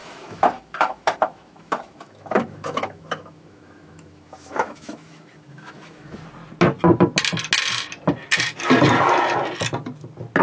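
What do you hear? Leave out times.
Metallic clicks and clinks of a screwdriver and screws against the metal chassis and end panel of a Behringer X32 mixing console as it is unscrewed, irregular and scattered.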